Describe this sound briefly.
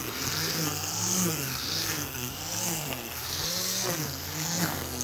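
Handlebar brushcutter engine running and revving up and down.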